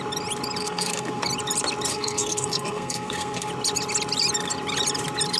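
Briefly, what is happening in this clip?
Metal shanty-frame tubes knocking and clattering against a plastic sled as the frame is fitted.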